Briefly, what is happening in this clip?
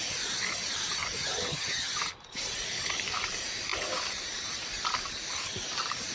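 Aerosol spray-paint can hissing in long sprays.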